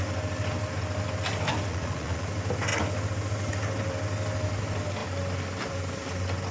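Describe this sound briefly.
Komatsu long-arm hydraulic excavator running steadily under load while its bucket scrapes and smooths an earth slope, with scattered knocks of soil and stone.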